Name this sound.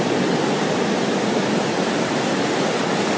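noise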